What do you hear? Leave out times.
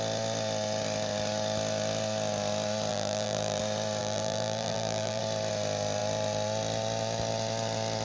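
Two-stroke chainsaw running steadily under load as it rips a log lengthwise along the grain.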